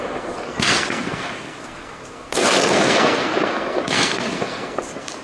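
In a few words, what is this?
fireworks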